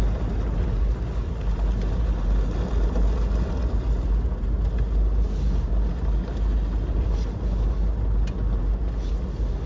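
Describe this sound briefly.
Inside the cabin of a 2018 Toyota 4Runner driven fast on a dirt road: a steady low rumble of tyres and driveline on the dirt.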